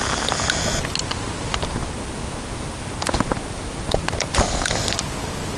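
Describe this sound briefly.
Handling noise from a handheld video camera: scattered clicks and taps.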